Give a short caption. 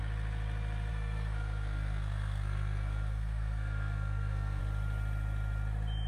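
Backhoe engine running steadily at a constant low speed, a continuous low hum with no revving.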